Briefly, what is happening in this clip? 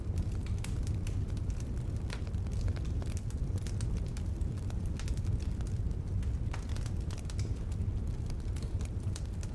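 A wood fire burning, with a steady low rumble and frequent irregular crackles and pops from the burning wood.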